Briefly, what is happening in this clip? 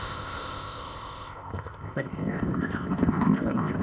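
Scuba diver breathing through an open-circuit regulator underwater: a hiss on each inhale.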